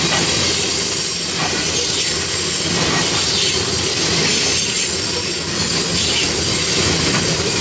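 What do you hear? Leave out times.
Freight train tank cars rolling past on steel rails: a steady hiss and rumble of wheels on track, with scattered clicks and brief high wheel squeals now and then.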